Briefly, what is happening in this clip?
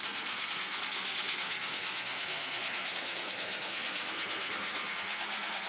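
Gear-type chaff cutter (toka) running empty, its flywheel turned by a belt from a small motor: a steady, rapid mechanical rattle and whir of the gears and cutter.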